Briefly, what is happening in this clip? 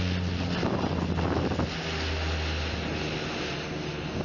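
Embraer EMB-120 Brasilia twin turboprop climbing out after takeoff and passing overhead.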